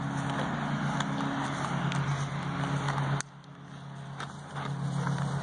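A steady low motor hum under a hiss. It drops away suddenly about three and a half seconds in and comes back a second or so later.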